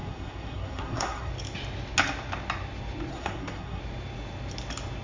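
Scattered light metallic clicks and taps as a nut is worked onto a 3D printer bed-leveling screw by hand, about half a dozen in all, the sharpest about one and a half seconds in.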